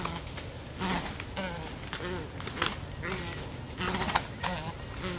Durante Park, Longboat Key, Florida, USA - Battling Ibises
Two American White Ibises battling while foraging for food. They then return to pecking at the ground for insects.
Florida, United States, 24 March